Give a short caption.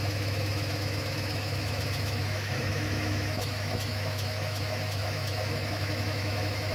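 Bambu Lab P1P 3D printer running a print: its fans and motors make a steady hum and whir, with a few short higher tones as the print head moves.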